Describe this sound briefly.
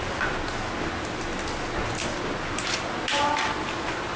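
Scattered small plastic clicks and taps as ink bottles and the caps of an inkjet printer's refillable ink tanks are handled.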